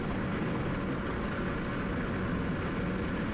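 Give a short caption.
Steady road and engine noise inside a car's cabin at highway speed, a continuous low rumble of tyres and engine with no change in pace.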